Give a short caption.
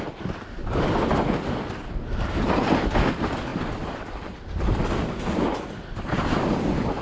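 Downhill skiing: wind rushing over the microphone together with the scrape and hiss of skis on hard, wind-packed snow.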